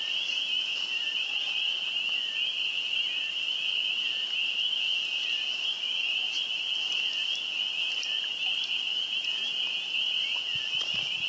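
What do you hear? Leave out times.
A steady, high-pitched chorus of calling animals, an unbroken shrill trill.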